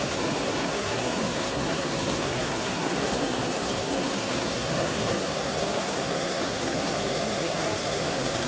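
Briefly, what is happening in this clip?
Steady, loud rush of a mountain stream's water flowing over rocks.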